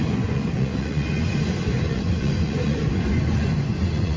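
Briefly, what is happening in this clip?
Empty flatcars of a wind turbine train rolling past, their wheels making a steady rumble and rattle on the rails.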